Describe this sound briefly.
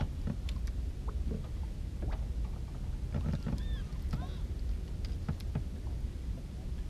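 Steady low rumble aboard a small fishing boat, with scattered light knocks and clicks of tackle being handled.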